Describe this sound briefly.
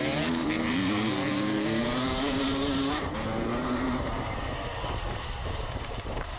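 Off-road dirt bike engine heard from on board, revving up and falling back again and again as it rides a dirt trail, with wind noise over the microphone.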